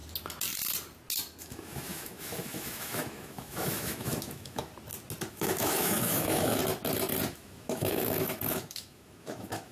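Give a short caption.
Cardboard shipping box being opened by hand: packing tape tearing, flaps scraping and being pulled open, with irregular knocks and clicks of cardboard being handled.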